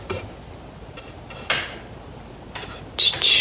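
Mostly quiet, with a few faint taps and scrapes of a paintbrush working acrylic paint on canvas and palette, and a soft breath near the end.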